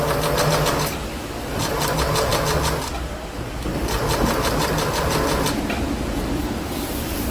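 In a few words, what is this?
sewing machine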